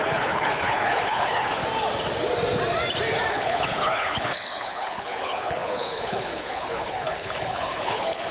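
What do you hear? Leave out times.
Live basketball game in a gym: many voices chattering and calling out, a basketball bouncing on the hardwood floor, and several short high squeaks of sneakers on the court.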